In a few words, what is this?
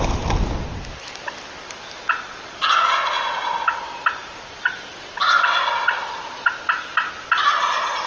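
turkey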